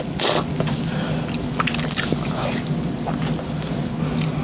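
Close mouth sounds of eating a soft-serve ice cream cone: two louder wet mouthfuls in the first half second, then quieter scattered lip and tongue clicks over a steady low hum.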